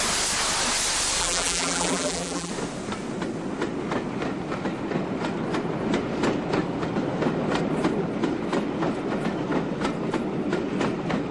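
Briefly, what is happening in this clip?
Steam locomotive (BR Standard Class 4 4-6-0 75069) working a train.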